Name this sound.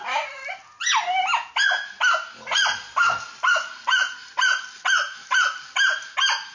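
dog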